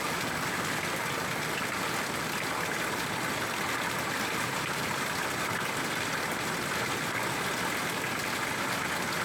E 47th St, New York, NY, USA - Small waterfall in Midtown, NYC
Sounds from a small waterfall next to the Holy Family Roman Catholic Church, Midtown, NYC.
New York, United States, 23 August 2022